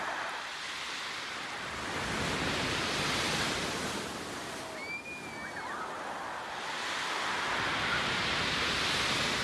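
Light surf breaking and washing up a pebble beach. The wash swells twice, about two and a half seconds in and again near the end.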